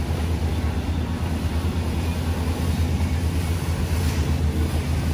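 Motorboat engine running steadily under way, a loud low drone, with water and wind noise rushing over it.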